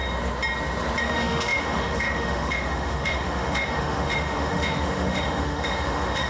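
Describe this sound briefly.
Two CSX GE AC4400CW diesel-electric locomotives running past at low speed, a steady loud engine rumble.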